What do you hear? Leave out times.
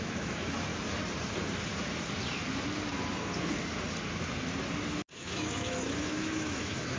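Holstein Friesian dairy cows calling now and then in short, low moos over a steady background noise.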